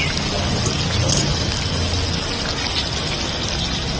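Thick curry gravy bubbling steadily in a wok around stuffed pointed gourds, cooked down and ready to come off the heat. A light click near the end.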